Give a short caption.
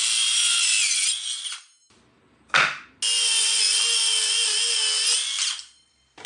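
Woodworking power tools: a compact circular saw finishing a cut.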